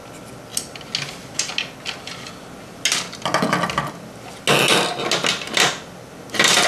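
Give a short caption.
Small plastic parts and a wired circuit board of a PO-80 Record Factory turntable kit being handled and fitted together: irregular clicks, taps and rustles that come in busy spells.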